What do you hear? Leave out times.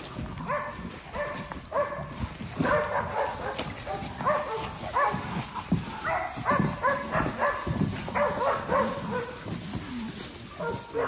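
Hunting dogs barking over and over, the barks overlapping.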